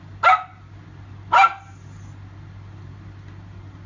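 A dog barking twice, two short sharp barks about a second apart, over a steady low hum.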